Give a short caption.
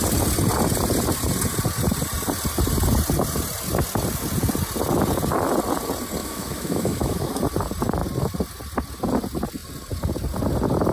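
Chevrolet Silverado 2500HD's Vortec gasoline V8 idling with the hood open, its level swelling and easing unevenly.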